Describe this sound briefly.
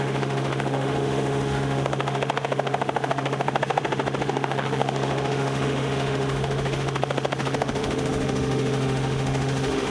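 Robinson R44 helicopter running steadily, with its rotors turning and its six-cylinder Lycoming piston engine going, as it hovers and sets down.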